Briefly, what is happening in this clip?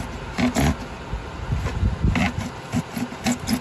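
A handheld blade cutting through a foam skull: irregular short scraping strokes that come in bunches as the blade is worked along the cut.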